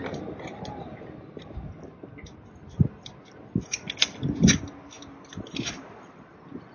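Scattered small clicks and metallic taps as a stainless antenna mounting bracket and its fittings are handled and tightened on a rail, with a louder cluster of clicks about three and a half to four and a half seconds in.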